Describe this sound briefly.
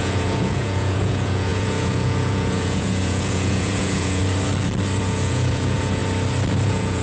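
Motorboat engine running steadily at cruising speed, heard from inside the cabin, with a steady rushing hiss over its drone.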